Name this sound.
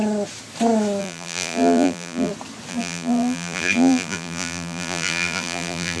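puppy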